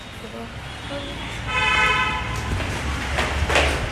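A vehicle horn sounds one short steady note from the street about two seconds in, with a brief rushing noise near the end.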